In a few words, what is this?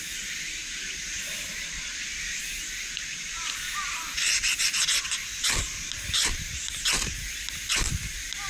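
ferro rod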